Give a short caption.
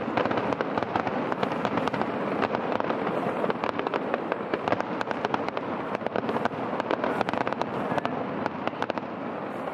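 Aerial firework shells bursting in a dense, unbroken barrage of rapid bangs and crackles.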